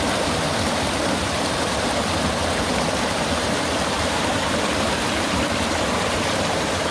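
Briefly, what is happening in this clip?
Mountain-valley stream flowing steadily: an even, unbroken wash of running water.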